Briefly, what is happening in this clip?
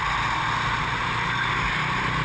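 Steady wind and road noise on a bicycle-mounted camera during a folding-bike ride along a paved road.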